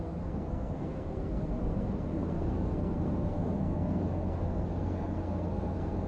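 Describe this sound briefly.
Steady road and engine noise heard inside a moving car's cabin.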